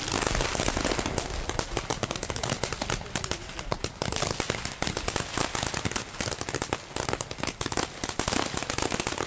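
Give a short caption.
Firework ground fountain from a Lesli Black Devil XXL assortment burning.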